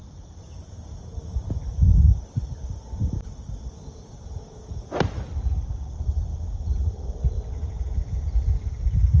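A full 9-iron swing striking a golf ball: one sharp, crisp click about four and a half seconds in, over a steady chirr of insects.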